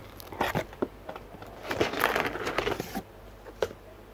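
Hands rummaging in a cardboard shipping box, rustling and crinkling plastic packing with light knocks and ticks. The rustling is busiest around the middle and dies away near the end.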